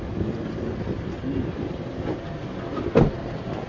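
Rustling and movement as a person climbs out of a car, with a single sharp knock about three seconds in.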